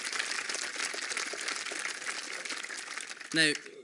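Conference hall audience applauding, with some laughter, in response to a speaker's joke; the clapping eases slightly before a man starts speaking again near the end.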